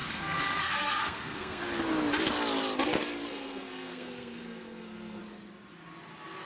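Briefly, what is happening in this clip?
Lamborghini Huracán Super Trofeo race car's 5.2-litre naturally aspirated V10 at high revs, its pitch climbing and falling again and again. It swells to four loud surges between quieter stretches.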